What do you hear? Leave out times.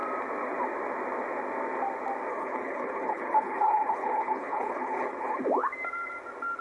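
Icom communications receiver in CW mode being tuned across the bottom of the 20-metre (14 MHz) amateur band: steady band hiss with several Morse code signals heard as keyed beeping tones at different pitches. Their pitch slides up or down as the tuning dial passes over each one.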